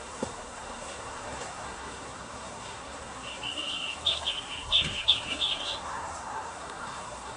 Quiet morning in the Isle of Skye. The birds chirp in funny ways, the wins blows slower than the storm of the day before. Rec with Tascam DR-05.